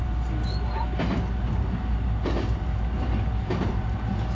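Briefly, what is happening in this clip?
JR West 223 series electric train running along the line, heard from on board: a steady low rumble with regular clicks of the wheels passing over rail joints.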